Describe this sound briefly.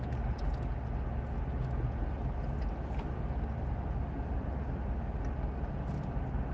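Steady low hum of a vehicle's engine idling, heard from inside the cabin.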